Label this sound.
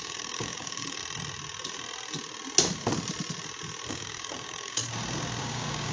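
washing machine motor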